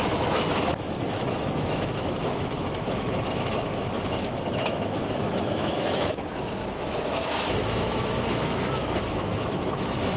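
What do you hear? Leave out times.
Three-wheeled mototaxi under way, heard from the passenger seat: its engine and road noise make a steady, loud rumble.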